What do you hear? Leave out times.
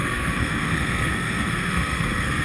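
Steady wind rush and buffeting on an action camera's microphone in paraglider flight.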